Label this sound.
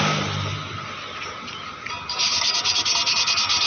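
scraping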